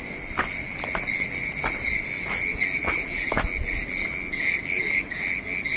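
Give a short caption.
A steady, high-pitched chorus of crickets trilling, with irregular footsteps and small knocks on a stony path over it.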